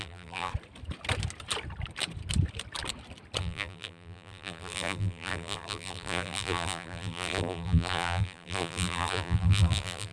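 Water lapping and splashing against the side of a small fishing boat, with irregular rustles and light knocks as nylon handline is pulled and handled over the side.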